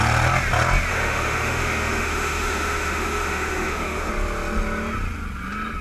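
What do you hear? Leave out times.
Can-Am ATV engine revving hard and easing off again and again as the quad plows through a deep mud hole.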